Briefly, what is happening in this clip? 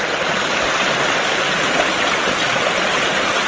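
Shallow woodland creek flowing: a steady, even rush of running water.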